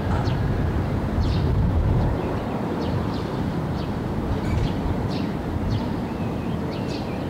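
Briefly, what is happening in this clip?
Barn swallow fledglings on a wire giving faint, high twittering chirps, scattered throughout.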